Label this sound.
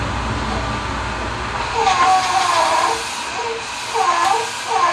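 train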